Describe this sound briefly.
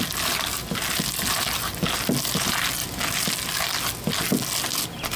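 A hand in a plastic glove kneading minced lamb with spices, onion and yogurt in a glass bowl.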